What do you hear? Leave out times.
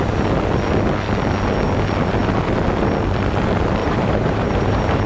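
Quadcopter drone's propellers and motors running steadily in flight, a loud even hum with a thin high motor whine, heard through the onboard camera's microphone along with wind noise.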